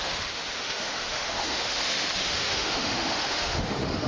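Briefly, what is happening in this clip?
Wind buffeting the microphone over small waves washing and breaking onto a sandy shore.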